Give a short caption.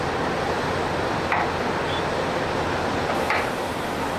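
Diesel engines and hydraulics of hydraulic excavators running steadily under load while digging and loading dirt, with a few sharp knocks along the way.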